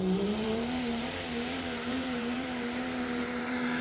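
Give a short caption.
Diesel pickup truck engine pulling a sled at full throttle, held at high revs with a wavering drone. After a brief break it climbs in steps back to high revs.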